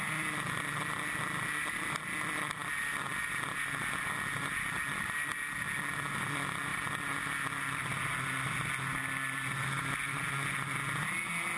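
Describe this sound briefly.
Onboard sound of a radio-controlled glider in flight: a steady whining buzz.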